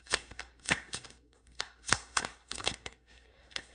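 A deck of tarot cards being shuffled by hand, the cards giving about a dozen sharp, uneven clicks and slaps.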